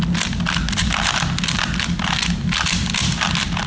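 Plastic 3x3 and 4x4 puzzle cubes being turned fast by hand, their layers clicking in quick, irregular clacks, several a second.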